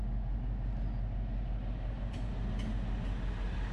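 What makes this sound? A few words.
train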